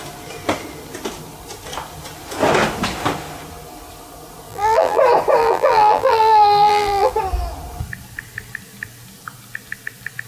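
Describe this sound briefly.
Scattered knocks and clicks of movement in a small room.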